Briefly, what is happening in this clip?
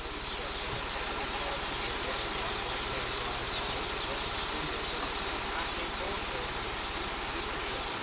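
A steady, dense chorus of many baby chicks peeping at once.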